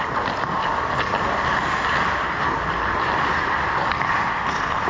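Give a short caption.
Steady ice-rink ambience during a hockey game: a constant hiss-like hum.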